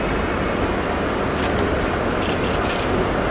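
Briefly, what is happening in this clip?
Steady background din like road traffic at an open-air airport forecourt, with a few faint ticks scattered through it.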